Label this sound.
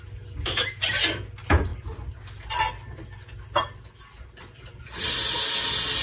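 water tap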